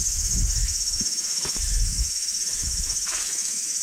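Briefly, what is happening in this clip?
A steady high-pitched insect chorus.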